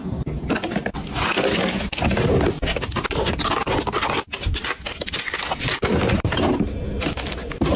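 White plastic storage drawers and pull-out boxes being slid in and out, with scraping and sharp clicks. Plastic-wrapped packets of wipes and tissues rustle and knock as they are handled.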